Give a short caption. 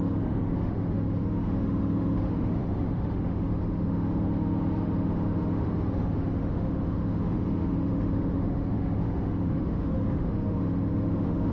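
Paramotor engine running at constant throttle: a loud, continuous drone that stays at the same pitch throughout.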